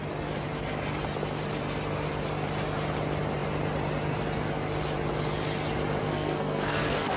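Steady rushing noise of a storm, slowly growing louder, over a low steady hum.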